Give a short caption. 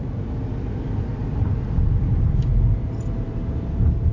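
Car driving on a city street.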